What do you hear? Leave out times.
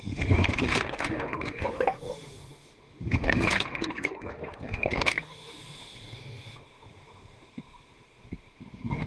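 Scuba regulator breathing underwater.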